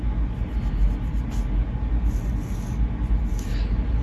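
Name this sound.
scalp scratching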